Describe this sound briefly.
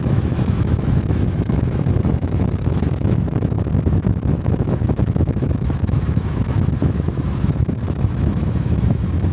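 A Honda Cub 125 motorcycle's single-cylinder engine running under way, with road and wind noise.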